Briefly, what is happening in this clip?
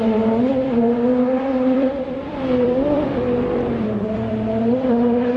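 An off-road competition vehicle's engine revving hard under load, its pitch rising and falling again and again as the driver works the throttle.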